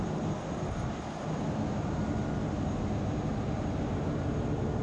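Steady drone of a ship's engine room with the other diesel machinery running: a low hum under a loud, even hiss.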